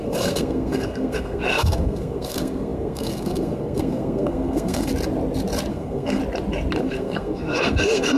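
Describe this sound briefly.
A child chewing a mouthful of Chester's Flamin' Hot Fries, crunchy corn-and-potato snack sticks. Faint, scattered crunches.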